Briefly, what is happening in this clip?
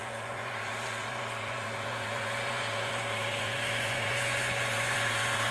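Airbus A320-232 airliner's twin IAE V2500 turbofan engines at takeoff power: a steady low hum under a broad rushing jet noise that grows steadily louder as the aircraft takes off and climbs out.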